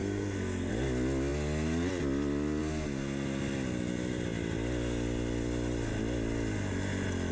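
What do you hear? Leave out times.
Four-stroke single-cylinder dirt bike engine running under way, its pitch rising and falling again and again as the throttle opens and closes.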